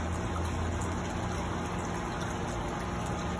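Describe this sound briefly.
Steady low mechanical hum with an even hiss underneath.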